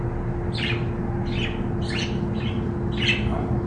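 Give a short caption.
Pet birds chirping.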